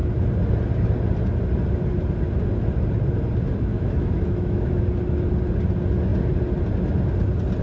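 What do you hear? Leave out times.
Steady road and engine noise of a vehicle cruising at highway speed, heard from inside the cab: an even low rumble with a faint steady hum running through it.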